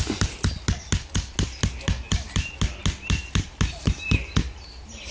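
A hatchet's head tapping a peg into the ground: a quick, even run of sharp knocks, about four a second, that stops near the end.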